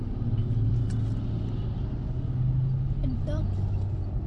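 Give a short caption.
Car engine idling at a standstill, heard from inside the cabin as a steady low hum.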